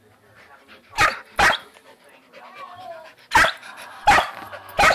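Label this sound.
dog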